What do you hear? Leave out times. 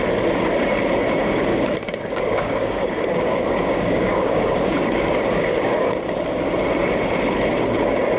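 1/8-scale ridable miniature train running on its track: a steady, dense running noise with a faint high steady tone over it.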